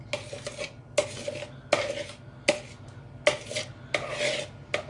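A spoon scraping and stirring around the inside of a plastic mixing bowl of food: about seven scraping strokes, a little more than one a second, each with a short ring.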